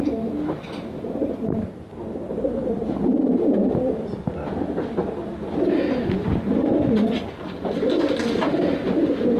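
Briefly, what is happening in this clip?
Racing pigeons cooing on and off in low, soft coos.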